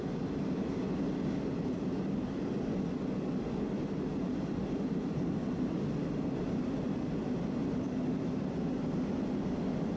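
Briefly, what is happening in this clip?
Moscow metro 81-765 'Oka' train running at a steady speed, heard from inside the car: an even, unbroken rumble of wheels and running gear on the rails.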